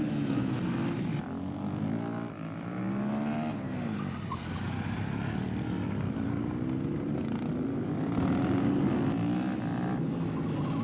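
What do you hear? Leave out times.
Several supermoto motorcycles racing: their engines rev up and drop back again and again as the bikes accelerate and shift gears, with more than one engine heard at once.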